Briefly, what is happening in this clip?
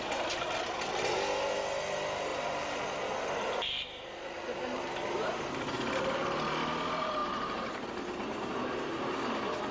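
Street sound from a camcorder's own microphone: people talking and motor vehicle engines running.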